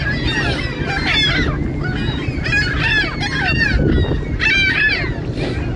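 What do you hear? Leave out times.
A flock of birds calling at once: many short, overlapping calls that bend up and down in pitch, over a steady low rumble.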